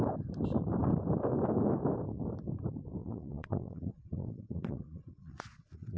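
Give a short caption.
Wind buffeting the microphone in gusts.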